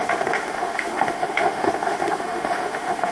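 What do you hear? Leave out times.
Underwater ambient sound recorded by a camera resting on the sea floor: a steady hiss with irregular sharp clicks and crackles scattered throughout.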